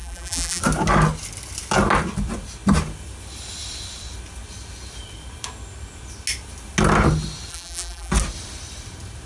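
Hands handling fishing line and terminal tackle on a worktop: scattered light clicks, small knocks and rustles, with a sharp click about two-thirds through followed by a louder knock.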